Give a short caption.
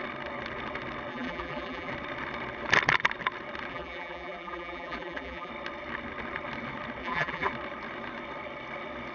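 Steady road and wind noise from riding, picked up by a bicycle-mounted camera.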